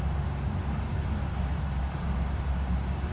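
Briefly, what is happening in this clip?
Inside a moving bus: a steady low engine and drive rumble with road noise, and a few short rattles from the bus body.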